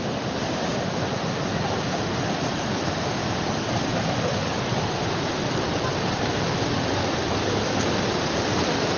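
A steady rushing noise, rising slightly in loudness.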